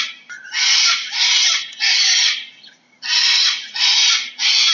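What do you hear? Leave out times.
Cockatoo screeching: harsh calls in runs of three or four.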